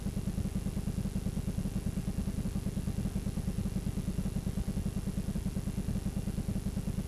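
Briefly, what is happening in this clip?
Steady low buzzing hum with a thin high whine over it: the playback noise of a blank, unrecorded stretch of VHS tape showing static.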